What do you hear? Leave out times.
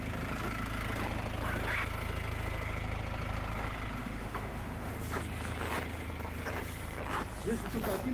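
GAZelle van's Cummins diesel engine idling steadily, with scattered clicks and knocks over it.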